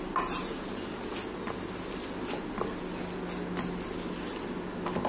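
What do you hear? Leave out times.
A kitchen masher mashing leftover cooked rice in a bowl: a steady low rustle of the rice being pressed, with scattered light clinks of the masher against the bowl.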